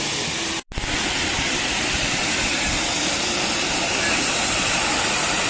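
A small waterfall cascading over rocks: a steady rush of water that comes in loud after a sudden break about a second in, then settles to an even level. People's voices are heard faintly behind it.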